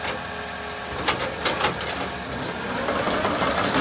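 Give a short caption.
Volvo EC380EL hydraulic excavator's diesel engine idling steadily.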